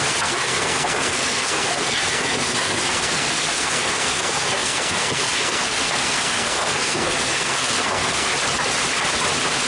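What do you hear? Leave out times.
Hailstones and rain pelting a lawn and driveway: a dense, steady hiss peppered with countless small impacts.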